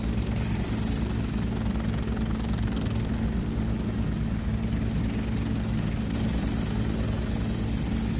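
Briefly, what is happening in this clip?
Bell 412EPi twin-turbine helicopter hovering just above the ground, its four-blade main rotor beating steadily over the turbine whine. The sound holds steady in pitch and level throughout.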